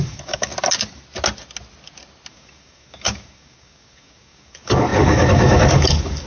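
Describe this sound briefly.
Keys jangling and clicking at the ignition.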